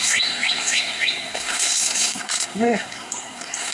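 A songbird singing a quick series of sharply falling whistled notes, about four a second, which stops a little over a second in; a few faint clicks follow.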